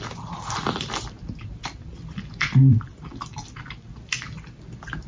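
A person biting and chewing grilled corn on the cob: crisp crunches and mouth smacking as kernels are bitten off the cob. A short hum of the voice comes about two and a half seconds in.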